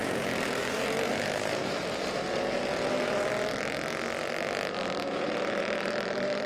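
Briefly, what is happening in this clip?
Racing superbikes at full throttle.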